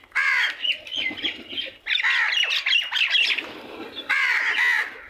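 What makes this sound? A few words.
crow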